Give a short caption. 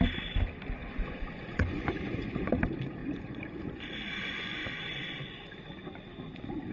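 Scuba divers' exhaled breath, heard underwater.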